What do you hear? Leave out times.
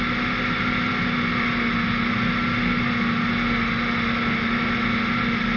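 Snowmobile engine running steadily at cruising speed, its drone holding an even pitch and level throughout.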